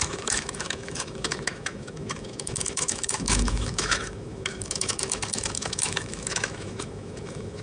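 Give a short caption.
A utility-knife blade shaving and cutting into a bar of soap, making crisp, crackly scraping in repeated short strokes with brief pauses between, as curls and flakes of soap come away.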